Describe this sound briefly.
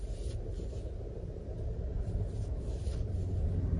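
Metal crochet hook and yarn rubbing as stitches are worked: soft, irregular scratchy rustles.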